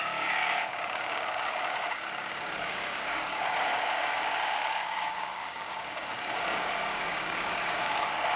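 Milwaukee M12 Fuel Hackzall one-handed reciprocating saw running hard as its blade cuts through a steel chain-link fence post with an eighth-inch wall. The saw stops suddenly near the end, followed by a few short clinks.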